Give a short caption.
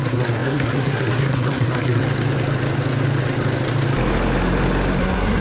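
Parsun 25 two-stroke outboard motor running at idle in a test tank.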